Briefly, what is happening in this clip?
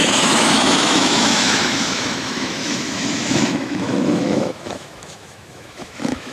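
A snowboard sliding and scraping over packed snow, a loud hissing rush.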